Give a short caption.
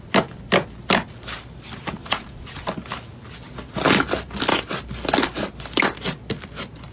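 Thick tan slime worked by hand, poked, stretched and pressed, giving off sharp crackling pops and clicks in quick clusters with quieter gaps between.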